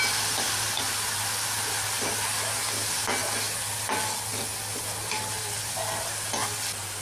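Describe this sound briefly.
Okra and a garlic-coconut-chilli paste sizzling in oil in a kadhai while a metal spoon stirs and scrapes through it.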